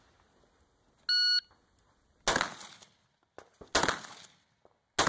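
A shot timer gives one short beep, then a shotgun fires three times, the shots about a second and a half apart, each trailing off in a brief echo.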